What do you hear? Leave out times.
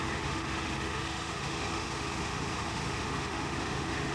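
Tractor diesel engines of an Eicher 480 and a Mahindra Arjun 605 running steadily, close by and loud, as one tractor hauls the other out of deep mud on a tow rope.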